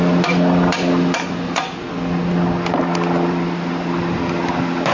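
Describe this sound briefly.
Hammer tapping a small metal pin down into a lawn tractor's transaxle case.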